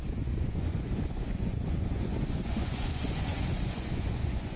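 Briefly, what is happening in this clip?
Rough sea surf breaking and washing over a row of large sandbags, under heavy wind rumble on the microphone.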